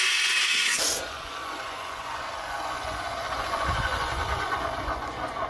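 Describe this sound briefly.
DeWalt abrasive chop saw cutting through square steel tubing: two loud grinding passes.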